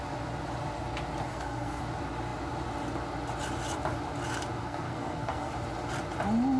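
Wooden spoon stirring and scraping clumpy melting sugar in an aluminium pot as it turns to caramel, a few faint scrapes and taps over a steady background noise. Near the end a brief rising hum from a voice, the loudest sound.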